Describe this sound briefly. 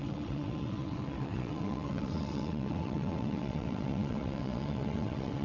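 Farm machine's engine running steadily, heard from inside the cab, with a faint steady whine above the drone and a few light clicks.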